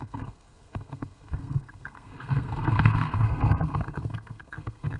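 Small waves lapping and sloshing against a camera housing held at the water's surface: uneven low rumbling surges with small splashy clicks, loudest in the middle.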